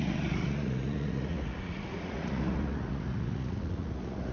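Road traffic: a motor vehicle's engine running close by, a loud steady hum with road noise.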